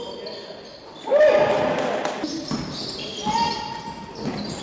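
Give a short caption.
Live court sound of an indoor basketball game: the ball bouncing on the hardwood floor amid players' shouts and calls, echoing in a large gym.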